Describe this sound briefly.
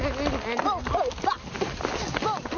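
Several people's footsteps on a stony dirt path.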